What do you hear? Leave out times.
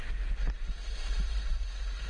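Wind buffeting the camera's microphone during a downhill ski run, with the hiss of skis sliding over packed, groomed snow.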